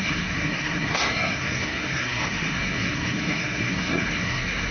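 A single sharp click about a second in, from handling the Esky Dauphin coaxial RC helicopter before its rotors start, over a faint steady low hum.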